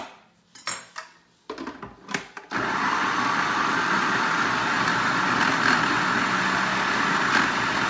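A few clinks and knocks of a utensil against a food processor's plastic bowl, then about two and a half seconds in, the La Machine food processor's motor starts and runs steadily, chopping onion with salt, pepper and dried herbs into a fine paste.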